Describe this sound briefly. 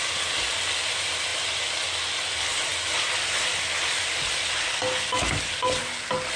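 Squid strips frying in hot oil in a stainless steel pot.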